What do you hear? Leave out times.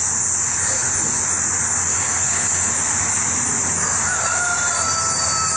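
Turkeys calling off and on.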